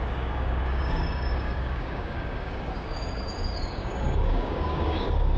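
City street traffic noise: a steady low rumble of vehicles, growing louder near the end as a vehicle comes closer.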